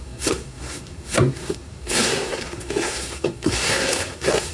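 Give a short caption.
Hands pressing, squishing and pulling thick textured slime, making a dense run of sticky crackling and popping clicks.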